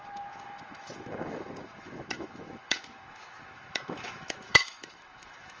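Softball bat hitting a tossed softball in batting practice, a sharp crack about five seconds in that is the loudest sound, with several lighter knocks and clicks in the seconds before it.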